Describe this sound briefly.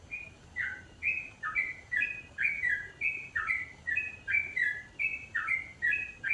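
Yellow-vented bulbul singing loudly: long, rapid, bubbling runs of short chattering notes.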